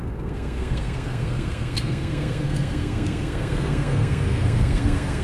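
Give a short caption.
Steady low rumble, with a few light clicks as insulated wire is handled.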